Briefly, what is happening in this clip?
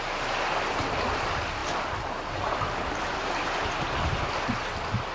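Wind rumbling in uneven gusts on the microphone over a steady hiss of open sea below.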